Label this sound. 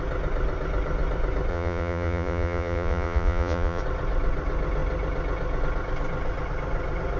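tractor engine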